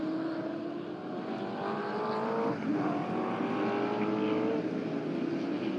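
A pack of V8 muscle race cars at full throttle. The engine note climbs, drops sharply about two and a half seconds in, as with an upshift, and climbs again.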